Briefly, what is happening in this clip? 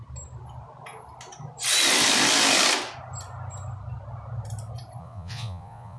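A handheld power wrench runs in four separate bursts as it drives bolts on a tractor's track mounting.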